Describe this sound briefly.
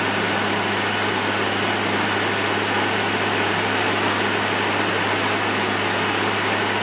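Steady drone of a transport aircraft's turboprop engines and propellers in flight, heard inside the cabin, with a constant low hum.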